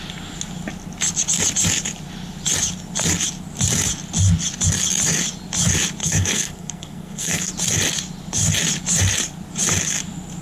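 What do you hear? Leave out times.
Ferrocerium rod struck repeatedly with a striker, trying to throw sparks into birch bark tinder to catch a fire.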